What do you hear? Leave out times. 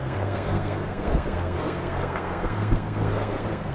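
Fat bike with studded tyres rolling along a groomed snow trail, a steady low rolling hum, with wind buffeting the microphone.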